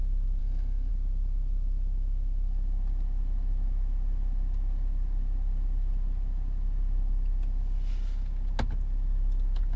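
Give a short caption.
Jaguar F-Pace 30d's 3.0-litre V6 diesel running steadily, a low hum heard inside the cabin.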